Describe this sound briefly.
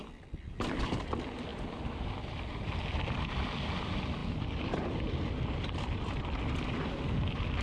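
Mountain bike ridden fast down a dry dirt and rock trail: tyres rumbling and crunching over dirt and loose stones, with the bike's chain and frame rattling and clicking over the bumps.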